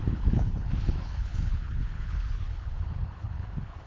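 Wind buffeting the microphone: an uneven low rumble that eases off near the end.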